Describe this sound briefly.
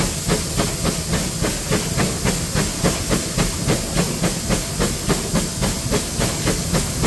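Steam tank locomotive working along the line, heard from the open window of the carriage behind it: regular exhaust beats with steam hiss over a rumbling run.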